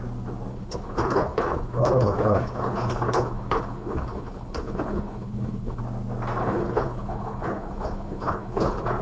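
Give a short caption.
Tabletop rod hockey game in play: metal control rods sliding and twisting in the table, with frequent sharp clacks of the player figures and puck striking each other and the boards, over a steady low hum.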